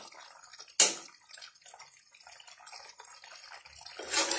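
A spatula stirring soybean chunks and potatoes through a thick curry gravy in a metal pan. It gives a sharp knock against the pan about a second in, then softer wet scraping.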